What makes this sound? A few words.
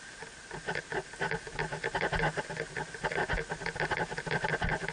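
helmet camera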